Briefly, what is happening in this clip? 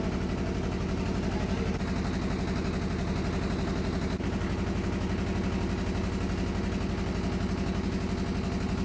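An engine running steadily with a fast, even beat.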